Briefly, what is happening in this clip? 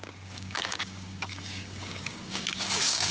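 Scattered clicks, knocks and scrapes from a plastic toy RC buggy being handled close by, over a faint low steady hum.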